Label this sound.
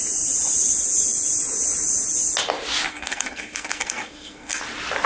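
scissors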